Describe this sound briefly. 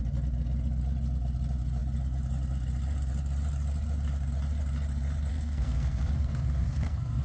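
Classic car engines running, a steady low rumble of idling and pulling away.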